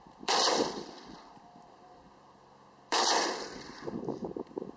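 Two shots from an SKS rifle in 7.62×39 mm, about two and a half seconds apart, each with a long fading tail; the second is the louder.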